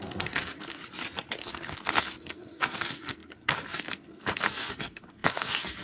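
A crumpled sheet crinkling and rustling in the hands as it is handled and pressed onto wet spray paint, in a run of irregular crackles that come and go.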